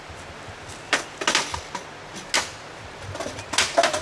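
Several sharp, separate clicks and snaps from a paper sign being handled against a tree trunk, with a quick cluster of them near the end.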